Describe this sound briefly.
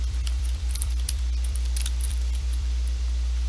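Steady low hum with scattered faint clicks of a computer mouse and keyboard taps, a few in small clusters.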